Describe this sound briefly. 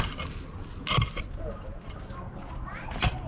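A pickaxe striking hard, stony dry soil.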